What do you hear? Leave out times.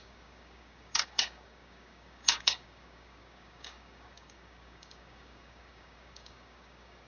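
Computer mouse clicks over a faint steady hiss.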